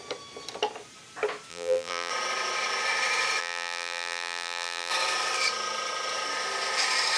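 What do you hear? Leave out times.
A few light knocks.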